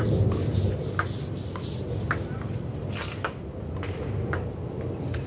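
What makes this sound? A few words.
table tennis ball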